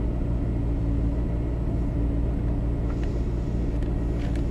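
Rally car's engine idling steadily, heard from inside the cabin, with a deep rumble and an unchanging pitch.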